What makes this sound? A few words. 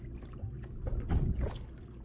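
water splashing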